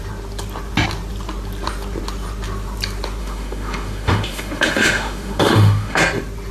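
Someone eating fried chicken by hand: scattered short clicks and smacks of fingers and bones against a plate, mixed with chewing and lip-smacking, with a cluster of louder smacks near the end.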